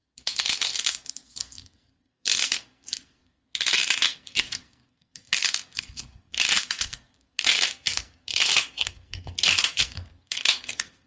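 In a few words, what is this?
clay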